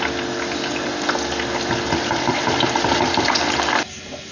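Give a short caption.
Raw potato slices going into hot oil in an electric deep fryer: the oil sizzles and bubbles with crackles that grow denser and louder.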